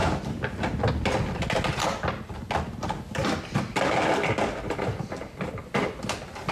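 Plastic toys clattering in a plastic bin as they are rummaged through by hand: an irregular run of light clicks and knocks.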